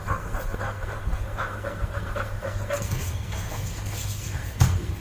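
Labrador retriever panting in short, repeated breaths. A single sharp knock near the end.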